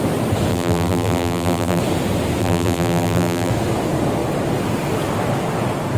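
Ocean surf washing onto the shore, a steady rush of waves.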